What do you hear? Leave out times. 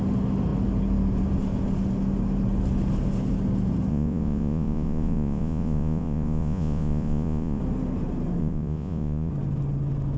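Interior sound of a Scania OmniCity city bus under way: a steady engine hum over a low road rumble.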